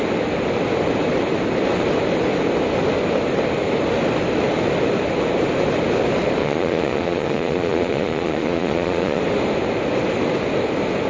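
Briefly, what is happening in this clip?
Steady rush of wind over the microphone of a camera mounted on a road bike's handlebars, descending at speed.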